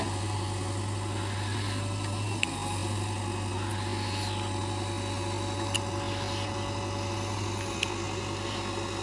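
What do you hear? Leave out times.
JCB 3DX backhoe loader's diesel engine running with a steady low drone as the machine works in loose soil, with a few sharp clicks now and then.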